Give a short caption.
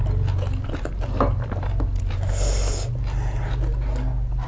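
A person chewing and biting food close to the microphone.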